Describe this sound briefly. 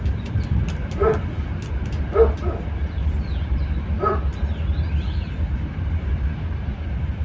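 Short animal calls, about seven of them at irregular intervals, over a steady low rumble.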